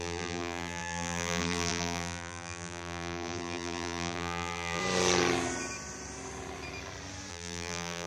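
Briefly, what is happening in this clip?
Radio-controlled model airplane in flight, its motor and propeller whining steadily, the pitch rising and falling again and again as it flies past and the throttle changes.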